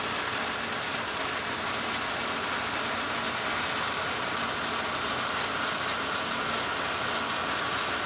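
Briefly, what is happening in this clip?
The four MIG weld heads of an internal pipeline welding clamp burning wire, laying the root weld of a 36-inch pipe joint from inside the pipe: a steady arc hiss and crackle.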